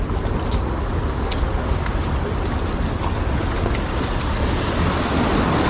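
Wind rumbling on the microphone over sea water washing against the rocks, the wash swelling a little near the end, with a few faint clicks.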